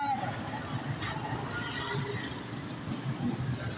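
Busy street ambience: indistinct voices of people nearby over a steady rumble of passing traffic.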